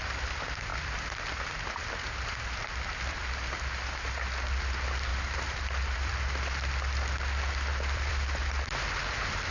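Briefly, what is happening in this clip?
Light rain falling.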